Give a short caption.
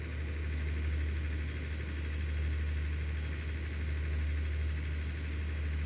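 Diesel engine of a standing express train idling: a steady, loud low drone that does not change.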